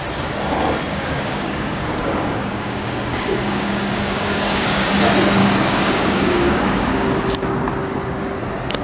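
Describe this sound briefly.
Road traffic passing on a nearby street.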